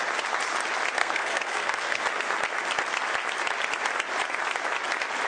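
Audience applauding steadily, a dense patter of many hands clapping at once.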